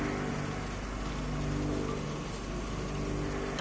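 Sweet potato chips sizzling in hot oil in an electric batch fryer, over a low machine hum that swells and fades. A sharp metal click near the end.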